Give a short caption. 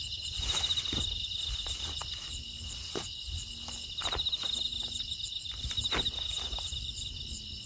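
Night chorus of crickets and other insects, a steady high pulsing trill.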